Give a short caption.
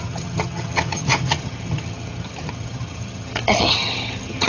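Irregular sharp plastic clicks and handling noise from a plastic school glue pen being squeezed hard by hand to force the glue out.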